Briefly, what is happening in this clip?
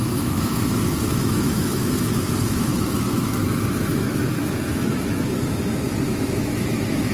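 Chicken skewers sizzling on a hot stovetop grill pan, over a steady low rumble.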